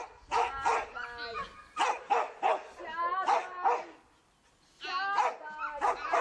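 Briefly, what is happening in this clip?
A dog barking repeatedly in quick bursts of several barks, with short pauses between the bursts.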